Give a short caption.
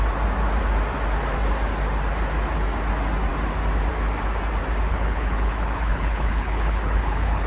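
Steady road traffic noise from cars on a multi-lane road: an even wash of tyre and engine noise with a deep low rumble underneath.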